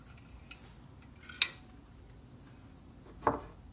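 Small metal clamps being handled and set around a copper boiler core: a sharp metallic click about one and a half seconds in, then a duller knock about three and a half seconds in.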